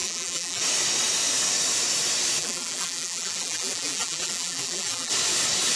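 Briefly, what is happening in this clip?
CNC plasma cutter piercing and cutting 10 mm (3/8 in) steel plate, with the holes cut first. After a steady machine hum.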